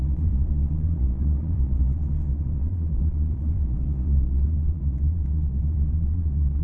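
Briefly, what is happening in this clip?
Inside the cabin of an Airbus A319: steady low engine and airflow noise on final approach.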